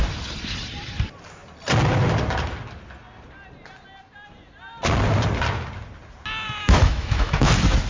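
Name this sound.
artillery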